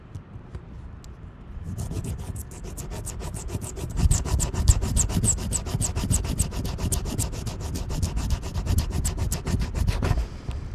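Fingernail scratching back and forth on a varnished wooden bench slat, in quick, even strokes several times a second. It starts about one and a half seconds in and stops shortly before the end.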